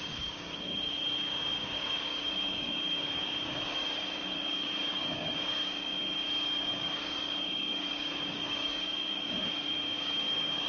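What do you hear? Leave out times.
Pressure washer running: a steady motor whine under the hiss of the high-pressure water jet spraying against a pickup's sheet-metal body panels.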